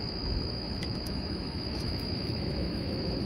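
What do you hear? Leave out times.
A steady, high-pitched insect trill over low rumbling noise.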